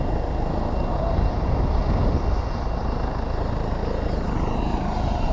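A steady, loud low rumble with no clear engine note, and a faint whine that falls in pitch near the end.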